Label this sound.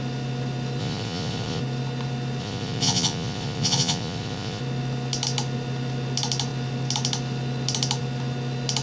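keyboard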